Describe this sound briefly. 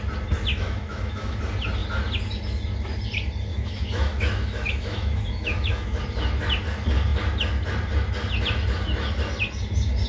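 Birds chirping in short repeated high notes.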